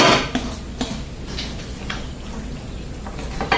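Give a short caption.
A kitchen knife cuts and scrapes through raw pork, separating the leg from a half pig carcass, with quiet slicing and scraping.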